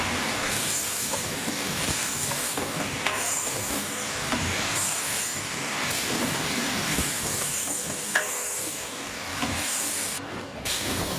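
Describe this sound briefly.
Automatic rotary honey filling and sealing machine running.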